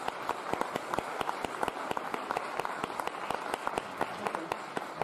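Audience applause: many people clapping steadily.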